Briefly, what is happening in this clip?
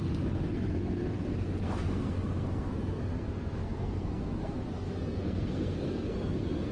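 Ocean swell and surf washing against rocks and a small boat's hull, with wind buffeting the microphone, a steady low rush. A few light clicks stand out now and then.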